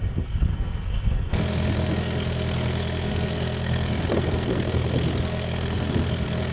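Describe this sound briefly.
Kubota KX080-4 excavator's diesel engine running steadily at idle, heard close up with the engine cover open.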